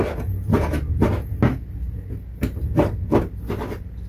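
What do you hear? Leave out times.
Kitchen knife slicing raw pork on a wooden cutting board.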